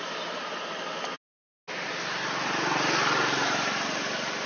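Steady outdoor hiss that drops out to silence for half a second about one and a half seconds in. Then a motor vehicle's engine swells up and fades away as it passes, loudest about three seconds in.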